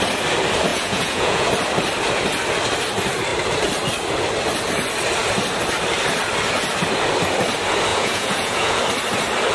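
Container freight train passing close by, its wagon wheels running on the rails with a steady loud rolling noise and a repeated clatter as they cross rail joints.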